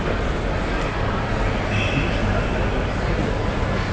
Neustadt-Nord, Cologne, Germany - Belgisches Viertel night walk
night walk around the block, Belgian Quarter / Belgisches Viertel: restaurants closing, people in the street and gathering at Brüsseler Platz, a strange hum, sound of the freight trains passing nearby can be heard everywhere in this part of the city.
(Sony PCM D50, DPA4060)